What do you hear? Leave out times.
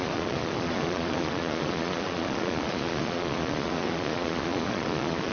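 Steady rush of a fast, rocky stream running over small rapids.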